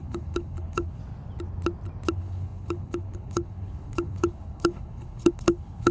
Washington Park, South Doctor Martin Luther King Junior Drive, Chicago, IL, USA - Summer Walk 1
Recorded with Zoom H2. Interactive walk through Washington Pk. Exploring the textures and rhythm of twigs bark and leaves.